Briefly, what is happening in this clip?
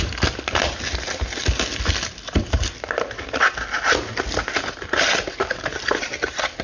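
Plastic shrink-wrap being torn off a sealed Bowman's Best trading-card box and crinkled, with the cardboard box flaps being opened.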